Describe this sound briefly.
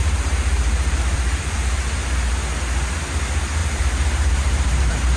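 Steady rushing of a waterfall pouring down a rock wall into seawater, under a strong low rumble.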